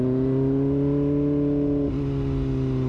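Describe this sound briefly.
Kawasaki ZX-25R's 249 cc inline-four with an SC-Project exhaust, heard from the rider's seat: the revs drop as the bike slows, hold low with a few brief dips and blips.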